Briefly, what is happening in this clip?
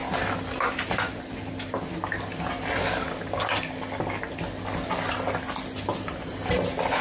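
A wooden spoon stirring chunks of meat and bone in a large aluminium pot of soup, with scattered knocks and scrapes against the pot, over a steady low hum.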